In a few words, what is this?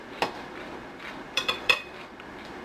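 spoon and bowl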